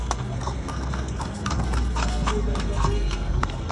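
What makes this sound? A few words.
horse hooves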